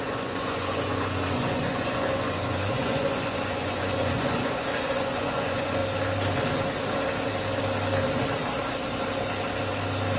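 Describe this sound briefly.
Steady machinery drone of a running cast stretch film extrusion line.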